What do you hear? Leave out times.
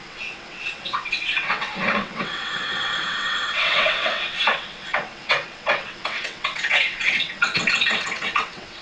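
Cooking sounds heard through a TV speaker: a spatula clinking and scraping in a nonstick pan as cooked chunks are stirred and mashed into a paste, in an uneven run of clicks and scrapes.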